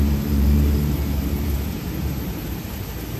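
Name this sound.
vehicle engine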